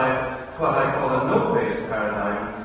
Rijeka, Leigh Landy ConversationWith Pierre Schaeffer - iConference PS2010
Rijeka, Croatia